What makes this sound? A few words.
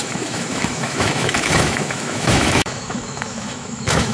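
knocks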